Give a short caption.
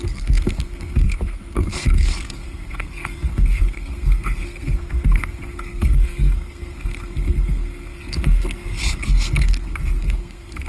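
Wind buffeting the microphone in uneven gusts, with choppy sea water splashing against a kayak's hull.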